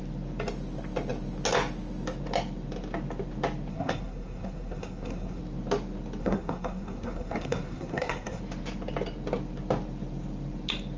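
Irregular light clicks and taps of hard plastic model-kit parts, a smoked plastic roof glass panel being handled and pressed against the model car's plastic body, about a dozen in all. A faint steady low hum runs underneath.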